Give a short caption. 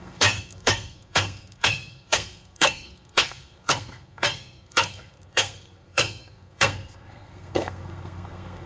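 Hammer blows on the wrench fitted to a seized, rusted truck lug nut.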